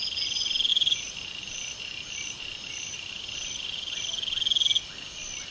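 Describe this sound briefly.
Night chorus of calling animals.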